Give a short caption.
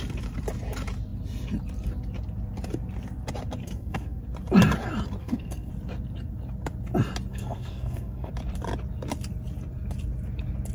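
A person chewing a mouthful of fried chicken sandwich, with faint mouth and handling clicks.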